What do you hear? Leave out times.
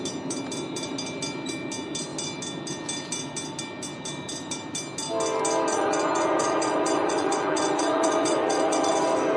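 Approaching freight-train locomotive sounding its horn for a grade crossing.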